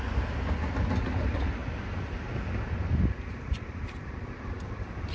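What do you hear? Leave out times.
Low, steady rumble of a VIA Rail P42DC diesel passenger locomotive and its train near a level crossing.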